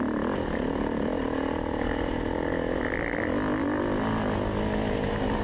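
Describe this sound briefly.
KTM 350 EXC-F's single-cylinder four-stroke engine running hard off-road, its revs rising and falling again and again as the throttle is opened and shut.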